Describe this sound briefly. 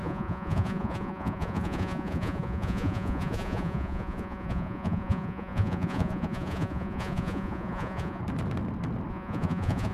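Fireworks display: a dense, continuous barrage of aerial shells bursting, many bangs and crackles overlapping with a heavy low rumble.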